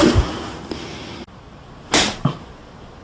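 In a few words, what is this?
blow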